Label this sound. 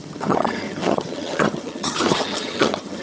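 footsteps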